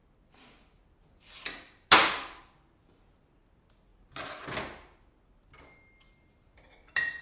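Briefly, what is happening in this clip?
Flat steel plates and parts being set down and shifted on a steel workbench: irregular metal clanks and short scrapes, a few pieces ringing briefly.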